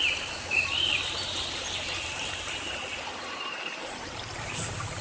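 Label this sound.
bird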